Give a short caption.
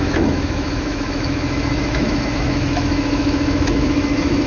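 Scania R450 truck's 13-litre straight-six diesel idling steadily, with two brief knocks.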